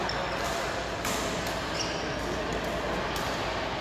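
Badminton racket strikes on a shuttlecock, sharp clicks a second or more apart with the loudest about a second in, over a steady background of noise in a large, echoing hall.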